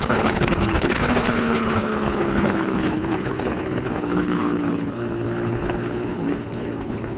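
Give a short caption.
Suzuki SV650's V-twin engine, heard from a camera on the bike through its Delkevic aftermarket exhaust, being ridden hard on track.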